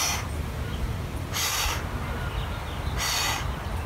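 A person's sharp, forceful exhales in a rhythmic breathwork exercise: three short hissing puffs of breath, about one every second and a half.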